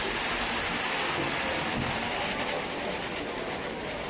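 Rice grains pouring from a sack into a huge steaming cooking cauldron, a hissing rush that is loudest at first and slowly fades, with a single knock about two seconds in.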